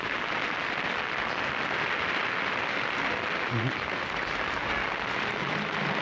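Steady rain falling on a wet concrete street, an even hiss.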